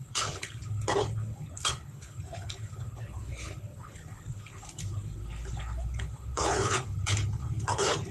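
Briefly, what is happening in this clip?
Long metal spatula knocking and scraping against a non-stick wok while stirring chicken in curry sauce, in irregular clicks and taps, over a steady low hum.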